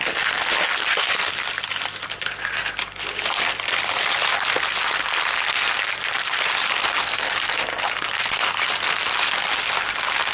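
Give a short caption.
Clear plastic bags crinkling and rustling in uneven bouts as small packets of diamond painting drills are handled and slid into a larger plastic bag.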